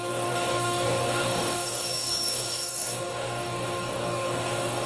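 Electric power saw running steadily with a constant motor hum, with a higher whine added for about a second and a half in the middle.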